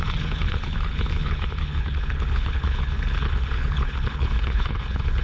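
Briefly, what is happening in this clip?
Motorcycle engine running steadily at riding speed, heard from on the bike, with wind rushing over the camera's microphone.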